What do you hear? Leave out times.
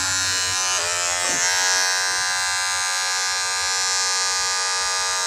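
Electric hair clipper buzzing steadily while cutting hair, somewhat loud, its pitch dipping briefly a few times.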